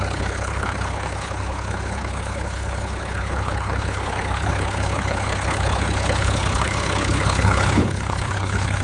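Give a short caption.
Ford 7840 SLE tractor's turbocharged six-cylinder diesel idling steadily.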